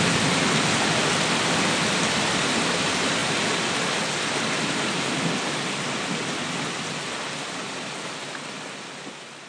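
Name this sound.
thunderstorm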